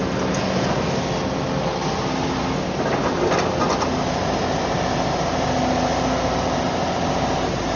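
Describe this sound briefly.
Volvo EC380D crawler excavator's diesel engine running under load, with its pitch shifting as the hydraulics work. There are two short metallic knocks.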